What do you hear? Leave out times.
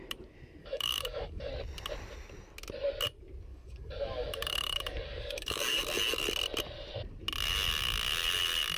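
Large conventional fishing reel buzzing and ratcheting in bursts, its drag giving up line to a hooked bull shark.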